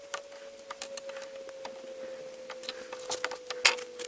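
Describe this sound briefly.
Knife working a thin wooden fireboard for a hand-drill fire, with scattered clicks, scrapes and a few sharp knocks.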